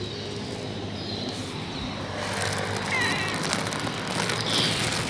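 A cat crunching dry kibble off the pavement over a steady low hum of traffic. The traffic noise swells into a louder rush about two and a half seconds in, and a few short high chirps come through.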